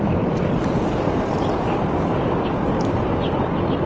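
Steady low rumbling noise of harbour background, with a few faint short high chirps over it.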